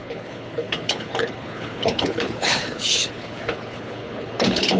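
Metal clicks and clanks from a truck trailer dolly's crank handle and fittings being worked by hand, with two short hisses of air a little before the middle and a heavier clank near the end.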